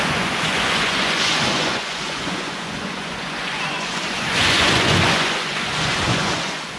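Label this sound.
sea waves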